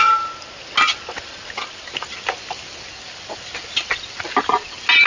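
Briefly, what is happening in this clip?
Scattered light clinks and knocks of small hard objects, a few leaving a short ringing tone.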